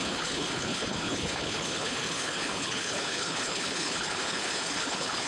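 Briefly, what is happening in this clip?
Coil-winding machine running steadily as it winds copper wire onto a ceiling-fan stator.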